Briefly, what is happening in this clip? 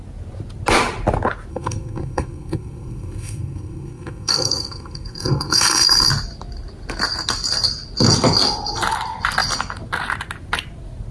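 Small plastic glitter pots handled and opened with a few sharp clicks.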